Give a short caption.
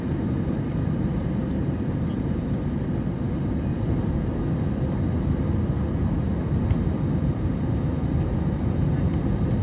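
Jet airliner cabin noise from a window seat beside the wing.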